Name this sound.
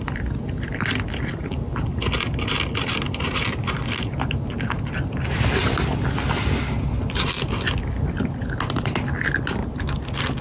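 cat eating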